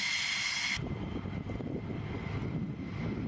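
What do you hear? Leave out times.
F-16 fighter jet taxiing, its engine giving a loud steady high-pitched whine with several fixed tones.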